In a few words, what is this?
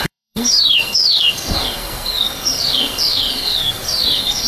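bird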